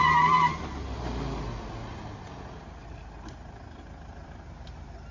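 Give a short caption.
Force Gurkha and Mahindra Thar straining against each other in a tug of war.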